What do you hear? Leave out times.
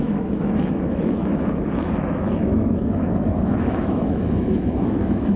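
Turkish Air Force F-16C fighter jet's single turbofan engine, a steady jet rumble as the jet manoeuvres overhead.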